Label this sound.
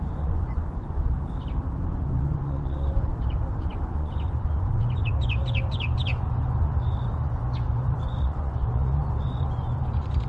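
bird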